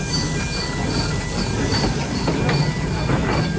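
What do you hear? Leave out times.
A small steam tank locomotive hauling a short goods train of wooden wagons passes close by, with a steady low rumble and wheels clicking over the rail joints.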